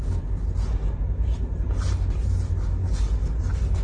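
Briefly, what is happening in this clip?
Paper and stationery being handled for a journal spread: irregular crisp rustles and light taps throughout, over a steady low hum.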